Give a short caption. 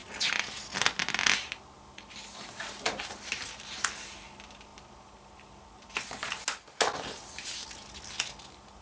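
Packaging being torn open and crinkled by hand, in about six crackly bursts with quieter pauses between them.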